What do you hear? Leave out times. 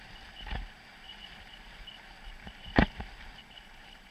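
Mountain bike rolling along a dirt trail: a steady rattle and hiss from the drivetrain and tyres, broken by a few sharp knocks from bumps.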